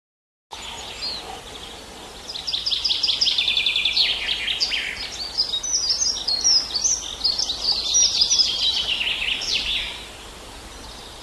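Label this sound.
songbird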